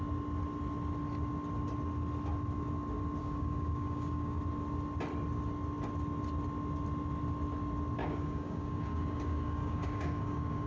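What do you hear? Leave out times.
A steady machine hum of two constant tones over a low rumble, broken by a handful of sharp metallic clicks and taps from tools on the air-conditioner's copper piping.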